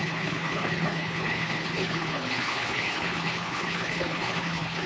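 Steady mechanical hum from a running kitchen appliance: an even whirring noise with a low drone that drops out briefly about halfway through.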